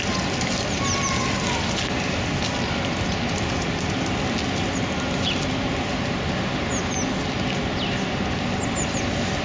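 Steady outdoor background noise with a few faint, short, high bird chirps scattered through it, including three in quick succession about eight and a half seconds in.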